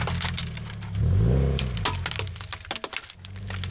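Wooden tabletop foosball table cracking and splintering under a car's tyre: a run of sharp cracks and snaps over the car's engine running, which rises and falls in pitch once about a second in.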